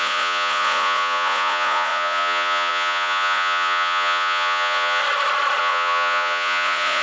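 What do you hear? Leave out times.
Cordless drill with a hole saw cutting through a thin clear plastic box.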